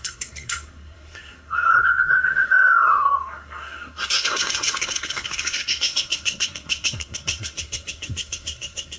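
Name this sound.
whistle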